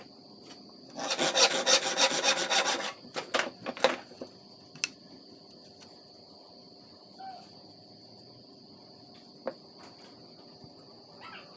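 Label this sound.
wood scraping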